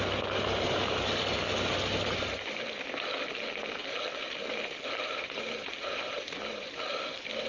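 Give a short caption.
Mountain-bike tyres rolling over a gravel dirt road: a steady crunching hiss.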